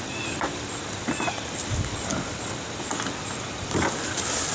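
Gear being handled in a plastic kayak's cockpit: a few light clicks and knocks, then rustling from about three and a half seconds in, over a steady faint high whine.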